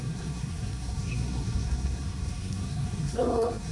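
Steady low engine and road rumble inside the cabin of a moving vehicle, with a short held voiced "mm" near the end.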